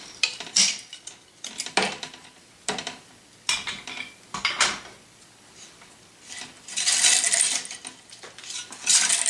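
Metal clicks and clacks of flying clamps and string being taken off a tennis racquet mounted on a stringing machine, followed by two longer scraping sounds near the end.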